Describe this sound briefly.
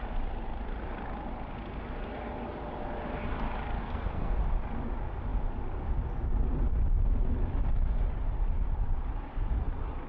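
Airbus EC135 police helicopter, with twin Pratt & Whitney PW206B turboshaft engines, flying overhead: continuous rotor and turbine noise with a deep rumble underneath.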